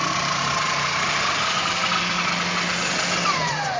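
Turbocharged drag hatchback's engine running loud and steady at high revs, with a high whine over the exhaust note. Near the end the whine falls sharply in pitch as the car pulls past.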